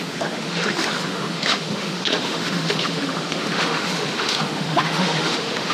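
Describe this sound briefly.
Kayak paddling on calm water: paddle blades dipping, with small splashes and drips of water, in an irregular patter of little clicks.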